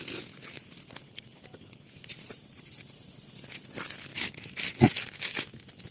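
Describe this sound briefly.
Plastic crinkling and rustling, as of instant-noodle seasoning sachets being torn and handled.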